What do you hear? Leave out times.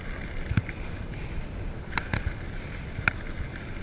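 Salsa Bucksaw 2 fat-tyre full-suspension mountain bike rolling over a dirt trail, heard from a chest-mounted camera: a steady hiss that swells and fades, with scattered sharp clicks and creaks. The rider puts the creaking down to the buckle of the chest mount.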